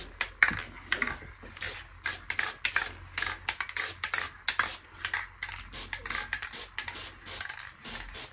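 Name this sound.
spray paint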